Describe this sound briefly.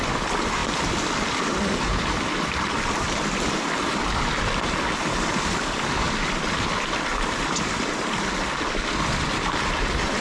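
Steady rush of running water.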